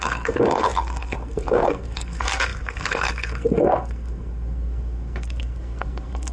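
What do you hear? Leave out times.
A person drinking ice water from a glass.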